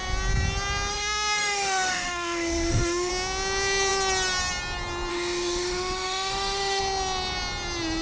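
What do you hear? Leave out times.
Tiny Cox TD .010 two-stroke glow engine on a model airplane buzzing high overhead.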